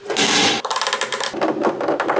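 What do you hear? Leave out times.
Fingertips and nails tapping and scratching on a round stainless-steel toilet paper dispenser.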